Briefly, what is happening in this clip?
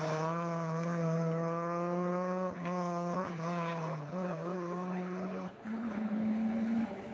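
Rally car engines running hard at high revs as cars drive through a stage one after another. The pitch climbs steadily in each gear and falls back at each change.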